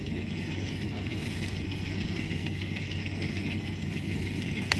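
Steady engine rumble of a combine harvester working in the rice field, with one sharp click about four and a half seconds in.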